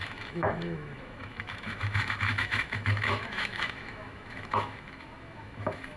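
Kitchen knife slicing cabbage on a wooden chopping board: a run of quick cuts in the middle, with single knocks of the blade on the board about half a second in, about four and a half seconds in and once more near the end.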